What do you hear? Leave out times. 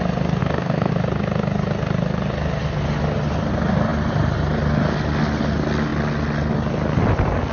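Eurocopter EC145 rescue helicopter running with its rotors turning: a steady turbine and rotor sound with a rapid rotor beat.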